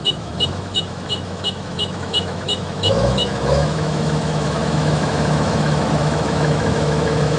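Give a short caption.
Kubota DC-105X combine harvester's diesel engine running steadily.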